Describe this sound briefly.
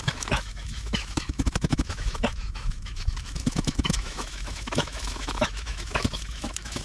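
Orange plastic sewer pipe fittings being worked apart by hand and a cap pushed onto the pipe: irregular knocks, clicks and scrapes of plastic against plastic and mud, some sharp, at uneven intervals.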